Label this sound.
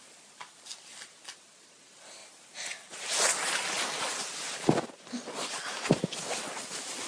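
camera handling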